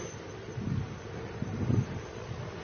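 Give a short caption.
A multirotor agricultural seeding drone's rotors buzzing as it flies over the rice field. Gusts of wind buffet the microphone.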